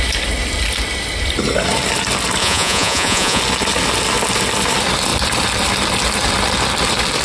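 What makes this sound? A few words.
boiling soup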